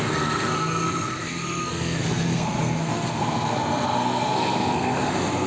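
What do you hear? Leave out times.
Diesel tour-coach engines running as the buses pull out one after another, a steady low drone.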